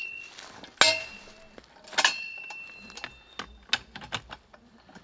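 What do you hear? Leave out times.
Metal clanks and clicks of a lever-action T-post puller being fitted to a steel T-post and worked, steel knocking on steel. Several sharp knocks with a short ringing tail.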